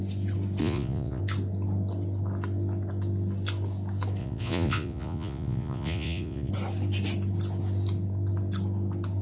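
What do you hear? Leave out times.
A person chewing food close to the microphone with the mouth closed: soft wet mouth clicks and small crunches come at irregular moments.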